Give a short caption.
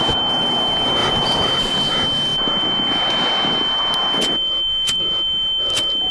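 A loud, steady high-pitched ringing tone held over a dense rushing hiss.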